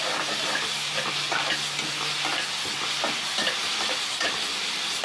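Chopped onion and garlic paste sizzling in a pan, sautéed in a little cooking fat just to soften, not brown. A spoon stirring in the pan gives scattered sharp clicks and scrapes over the steady sizzle.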